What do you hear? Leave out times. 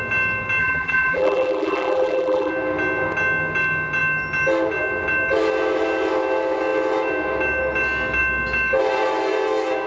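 An Amtrak California passenger train's horn sounds a long series of blasts as the train comes up the street-running track.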